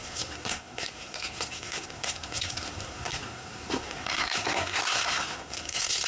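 Foil wrapper of a Yu-Gi-Oh booster pack crinkling as it is handled and torn open, starting about four seconds in and getting louder near the end. Before that, a few light clicks of trading cards being handled.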